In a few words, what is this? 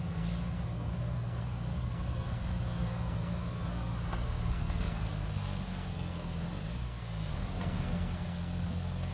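dump truck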